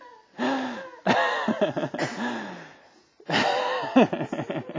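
Audience laughing at a joke, in three waves of laughter with short pauses between.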